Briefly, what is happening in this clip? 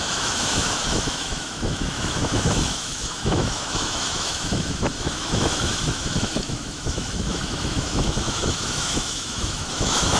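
Strong wind buffeting the microphone over water rushing and splashing along the hull of a sailboat driving through choppy water, the noise swelling and easing with the gusts.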